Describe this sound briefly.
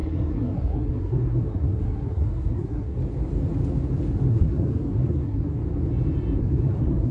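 Steady low rumble of a moving vehicle travelling along a road: engine, tyre and wind noise, even throughout.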